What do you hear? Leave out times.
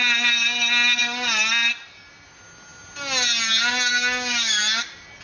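Dremel Stylo rotary carving tool running in three bursts as its burr cuts footprint shapes into a wooden bowl rim, a high motor whine that wavers and dips in pitch as the cutter presses into the wood.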